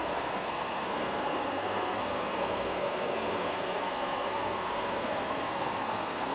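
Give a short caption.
LL-306 robot vacuum cleaner running, its suction fan and brushes giving a steady whir as it cleans a hard tile floor.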